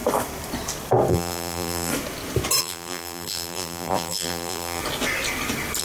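A metal spoon clinking against a glass bowl and a ceramic mug set down on the table: a string of separate clinks and knocks, the loudest about a second in and again just before three seconds.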